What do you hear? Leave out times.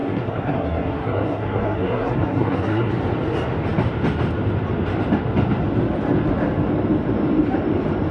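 Keisei 3000-series electric train pulling away from a station, heard inside the car.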